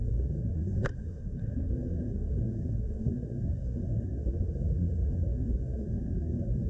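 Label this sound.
softball bat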